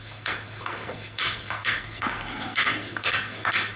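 A wood screw being turned by hand with a screwdriver through a rifle butt plate into the wooden stock, cutting its own threads in the wood: a short creak or click with each twist, about two a second.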